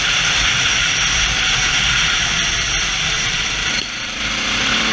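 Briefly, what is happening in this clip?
Dirt bike engine running under way, its pitch climbing and dropping again and again as the throttle is worked and gears change, with heavy wind rush over a helmet-mounted camera.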